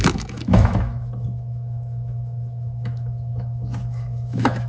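Several knocks and thuds in the first second and again near the end, with a steady low hum between them.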